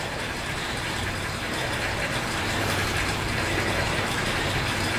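Indoor bike trainer and bicycle drivetrain running under steady pedalling: a continuous whir with a low hum, growing a little louder after the first couple of seconds.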